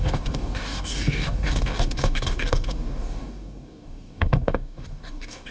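A fork clicking and scraping against a bowl as a runny beer batter is stirred, in quick irregular strokes. A low rumble underneath fades out about two-thirds of the way through.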